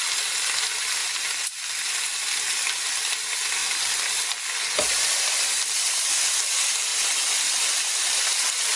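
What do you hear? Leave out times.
Slices of pork sizzling steadily on a tabletop grill plate, with a few faint ticks here and there.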